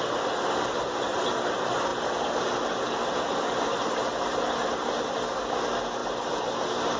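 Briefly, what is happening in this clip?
Steady hum and hiss of aquarium fish-room equipment: air pumps running and aeration bubbling in the tanks.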